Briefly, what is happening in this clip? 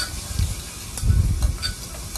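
Metal spoon stirring chopped vegetables frying in ghee in a pressure cooker: irregular clicks and scrapes of the spoon against the pot over a faint steady sizzle, with a few dull knocks.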